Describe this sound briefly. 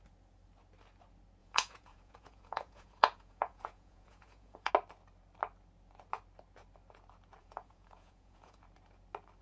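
Thin-walled 3D-printed plastic vases being crushed by hand.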